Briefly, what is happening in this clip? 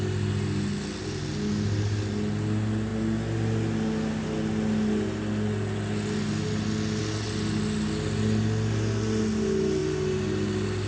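Dixie Chopper zero-turn mower running as it mows.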